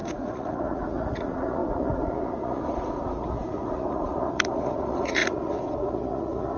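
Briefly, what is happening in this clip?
Rustling of carrot foliage with a few sharp crisp snaps and clicks as freshly pulled carrots are handled, over a steady low background noise.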